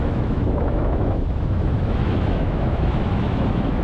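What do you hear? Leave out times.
Wind buffeting the camera microphone at skiing speed, with the steady hiss of skis running over groomed snow.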